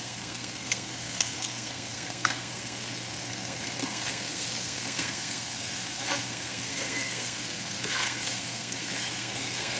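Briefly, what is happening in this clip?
Rice cake cubes, bean sprouts and chives sizzling in a hot cast-iron skillet with soy and oyster sauce.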